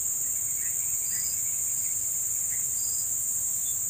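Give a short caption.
Insects calling: a steady high-pitched drone.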